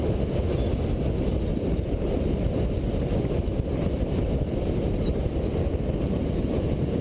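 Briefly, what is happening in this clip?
Loud, steady rush of airflow over the microphone of a camera mounted on an A.I.R. Atos VR rigid-wing hang glider in engineless gliding flight. A deep, even wind noise with no engine in it, though it resembles one.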